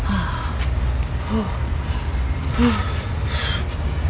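A woman breathing hard and gasping, with three short voiced gasps spaced about a second and a half apart, winded from kicking exercises. A steady low rumble runs underneath.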